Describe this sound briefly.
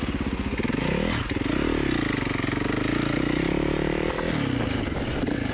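Off-road dirt bike engine under way on a rough trail, its pitch rising and falling repeatedly as the throttle is opened and closed.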